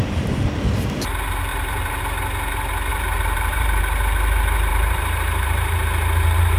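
Motor vehicle engine running steadily, a low hum. About a second and a half in the sound changes suddenly from a rougher mix to a smoother, even hum that grows a little louder.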